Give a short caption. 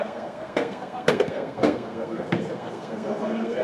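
Indistinct voices in a large indoor hall, with sharp knocks scattered throughout from ball play during a team match.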